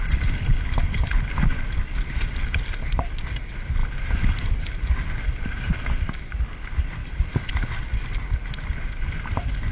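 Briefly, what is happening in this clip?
Mountain bike riding down a dirt forest singletrack: a steady low rumble of tyres and wind on the microphone.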